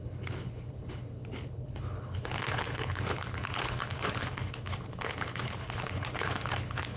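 Lay's potato chip bag crinkling as it is handled: a few scattered rustles at first, then dense, continuous crinkling from about two and a half seconds in until near the end.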